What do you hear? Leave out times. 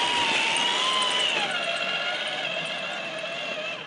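Electric motor and geared drivetrain of a Traxxas TRX-4 RC crawler whining.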